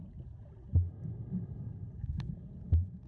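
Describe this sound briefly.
Underwater sound picked up by a submerged camera: low rumbling water noise with scattered sharp clicks and pops.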